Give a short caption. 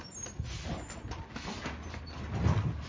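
Automated side-loading garbage truck at work: its diesel engine running throughout, with clanks and bangs as the arm dumps a cart, a hiss of air brakes, and the engine pulling harder as the truck moves off.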